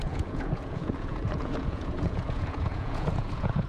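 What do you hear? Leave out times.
Mountain bike riding fast over a dirt forest trail: wind buffeting the microphone with the rumble of knobby tyres on earth, and small knocks and rattles from the bike over roots and bumps.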